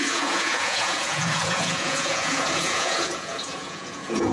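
Water poured from a bucket into a one-piece ceramic toilet bowl, a steady splashing rush into the bowl and trap that eases after about three seconds, with a louder surge near the end. The bowl is being filled to test the newly set toilet for leaks at its base.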